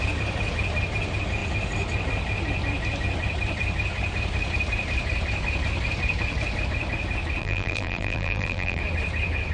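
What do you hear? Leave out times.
Large truck engine idling with a steady low rumble, and a steady high-pitched rapidly pulsing tone over it.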